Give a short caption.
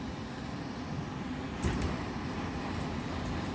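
Running noise of a local electric train heard from just behind the driver's cab: a steady low rumble from wheels on rail.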